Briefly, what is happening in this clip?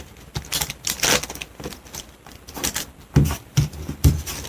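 Folded paper crinkling and rustling as it is handled and a glue stick is dabbed under its corners: faint, short crackles scattered irregularly throughout.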